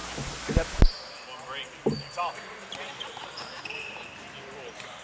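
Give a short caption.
Basketball gym sounds: a basketball bouncing on the court a few times, short sneaker squeaks and distant voices of players and spectators.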